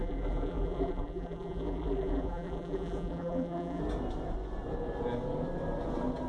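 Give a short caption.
CSR-built electric multiple unit running at speed, heard from inside the car: a steady rumble of wheels on the rails with the whine of the electric traction equipment, which drifts slowly up and down in pitch, under passenger chatter.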